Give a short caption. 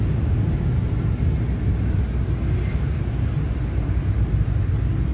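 Steady low rumble of a car driving, heard inside the cabin.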